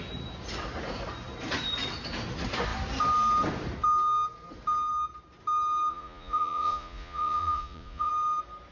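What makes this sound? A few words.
reversing alarm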